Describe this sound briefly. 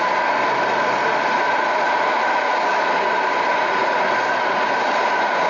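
A radio-control model truck's sound module playing a steady diesel-engine idle through its small speaker.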